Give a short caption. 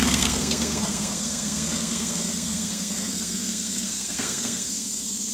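An old truck's engine running as it drives away.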